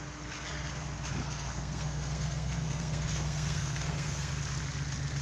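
Steady low rumble of wind on the microphone, growing louder about half a second in, over the hiss of a lit gas canister camp stove.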